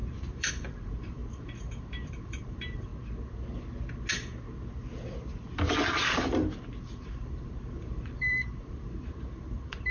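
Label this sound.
ceiling fan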